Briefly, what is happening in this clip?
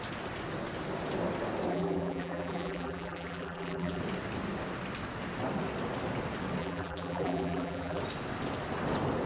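Heavy rain falling steadily in a dense hiss.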